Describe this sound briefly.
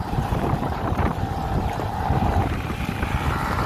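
Peugeot 103 moped's freshly rebuilt two-stroke engine running under way on its first runs.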